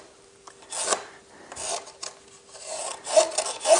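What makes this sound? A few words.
pencil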